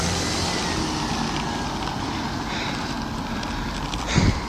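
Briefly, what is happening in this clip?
Steady rush of wind and road noise from riding a bicycle on asphalt, with a car driving past.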